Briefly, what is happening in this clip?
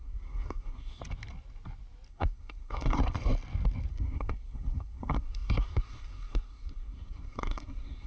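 Water splashing and sloshing as a person wades into a pond, among close knocks and rubbing noises.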